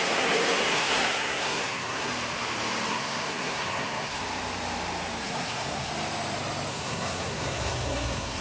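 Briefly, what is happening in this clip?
Holden VZ SS Ute's LS1 V8, with a custom cam, 1-3/4-inch headers and a single 3-inch exhaust, idling.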